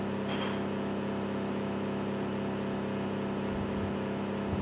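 A steady low machine hum, with one held tone and evenly spaced overtones, as from a running kitchen appliance motor; a few faint soft knocks near the end.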